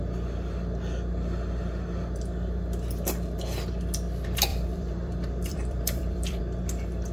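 Eating sounds from an instant noodle cup: a utensil clicking and scraping against the cup while noodles are stirred and lifted, then chewing. Scattered short clicks sit over a steady low hum.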